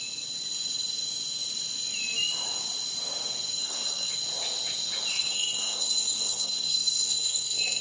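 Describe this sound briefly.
Steady insect chorus of several high, unbroken trills.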